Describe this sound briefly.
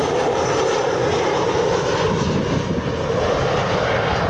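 Boeing 737 airliner's CFM56 turbofan jet engines passing low on final approach with landing gear down.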